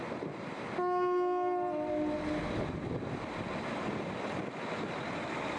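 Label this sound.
train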